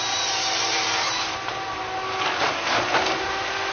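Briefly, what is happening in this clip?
Tigercat tracked harvester processing a log.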